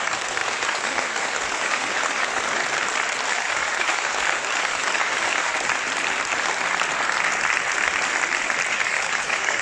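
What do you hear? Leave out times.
Spectators applauding steadily: the applause that greets the winning point of a deciding fifth set in table tennis.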